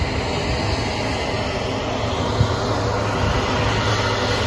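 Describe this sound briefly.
Steady turbine engine noise with a hiss.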